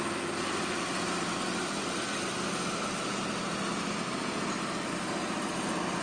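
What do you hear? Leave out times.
Belarus MTZ 1221.2 tractor's six-cylinder diesel engine running steadily while pulling a reversible plough through the soil.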